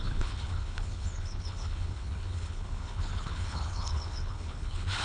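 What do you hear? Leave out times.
Outdoor ambience: a steady low rumble of wind on the microphone, with small birds chirping now and then.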